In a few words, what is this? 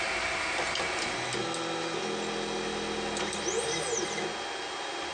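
3D printer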